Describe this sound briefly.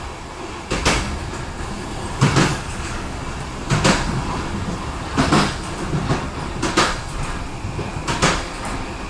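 Passenger train running on jointed track.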